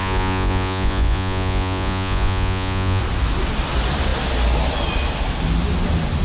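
Steady city street noise: a continuous hiss of traffic with a low rumble underneath.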